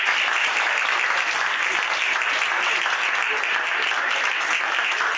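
Audience applauding: many hands clapping steadily and loudly.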